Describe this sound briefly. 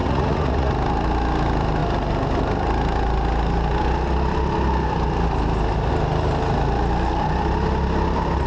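Go-kart's small petrol engine running close up, its pitch rising and falling again and again as the kart accelerates down the straights and slows for the corners.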